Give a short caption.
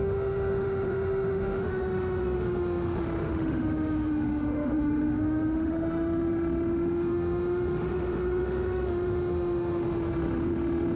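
Vehicle engine running steadily at road speed.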